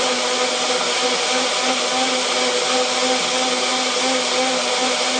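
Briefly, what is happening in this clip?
NutriBullet Blender Combo's 1200-watt motor base running its automatic Extract program, blending kale, carrots, celery, cucumber and ice into a smoothie in the pitcher.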